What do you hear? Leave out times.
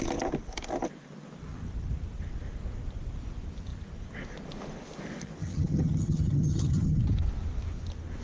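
Water slapping on a plastic fishing kayak and handling noise on the camera.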